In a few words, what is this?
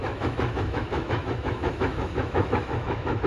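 steam locomotive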